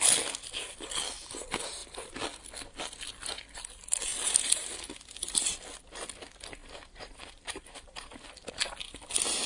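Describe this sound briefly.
Crispy deep-fried dumplings bitten and chewed close to the microphone: the fried crust crunches and crackles in repeated bites.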